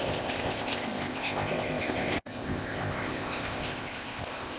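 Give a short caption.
LEGO trains running on plastic track.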